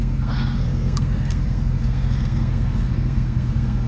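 Car engine idling, a steady low hum heard from inside the cabin, with a couple of light clicks a little over a second in.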